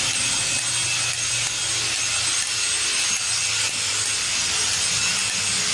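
Hand blade shears snipping through a sheep's wool fleece, a sharp click about twice a second, irregularly spaced, as the blades close.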